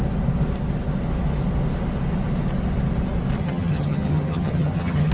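Car engine idling, a steady low rumble heard from inside the cabin, with a few faint clicks.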